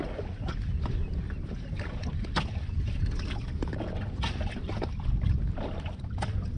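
Water lapping and splashing against the side of a small boat, with irregular sloshes and ticks over a steady low rumble.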